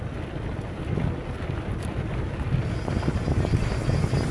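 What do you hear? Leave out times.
Wind buffeting an action camera's microphone and mountain bike tyres rolling over a dirt trail, a low rumble that grows louder as the bike picks up speed.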